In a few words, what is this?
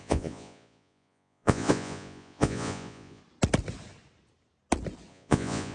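firework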